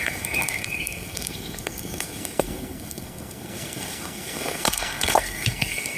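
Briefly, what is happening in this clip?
Wood being split on a stump chopping block: a few light wooden clicks early on.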